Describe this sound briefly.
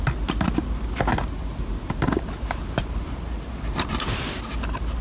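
Small irregular clicks, taps and scrapes of fingers handling a plastic model building and working thin wire downpipes through holes in its walls.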